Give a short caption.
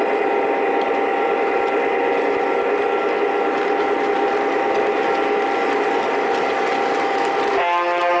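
Lionel Legacy GP-7 O-gauge model diesel locomotive running on its track, its onboard sound system playing a steady diesel engine sound over the mechanical running noise of the model's wheels and motor.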